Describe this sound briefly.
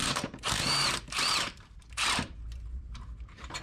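Milwaukee Fuel cordless power tool spinning in short bursts, about eight of them, some with a high whine, as it runs out the 12 mm throttle body fasteners.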